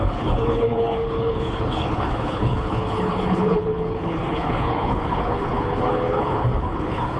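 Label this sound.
car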